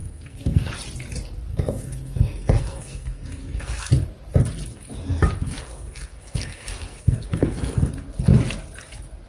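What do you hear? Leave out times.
Hands massaging dry spices into raw chicken pieces: irregular wet squishing and slapping.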